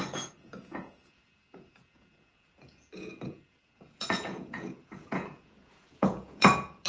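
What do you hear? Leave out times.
Tableware clinking: forks and spoons tapping on china plates and tea glasses knocking on glass saucers, in irregular sharp clinks with short gaps.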